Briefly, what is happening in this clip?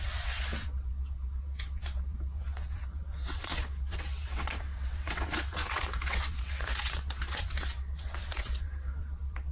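Glossy Vogue magazine pages crinkling and rustling under hands as they are pressed flat, smoothed and turned.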